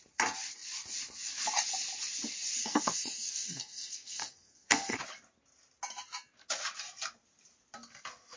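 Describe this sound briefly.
Metal pots and dishes clattering and scraping.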